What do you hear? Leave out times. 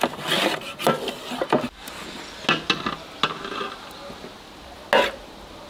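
A metal mug and a wooden spoon knocking and scraping against a metal colander as cooked peach pulp is worked through it, a long run of sharp clinks, some of them ringing.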